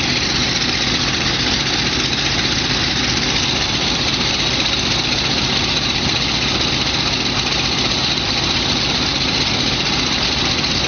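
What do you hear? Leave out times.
F4U-1D Corsair's Pratt & Whitney R-2800 radial engine idling steadily, turning its propeller on the ramp.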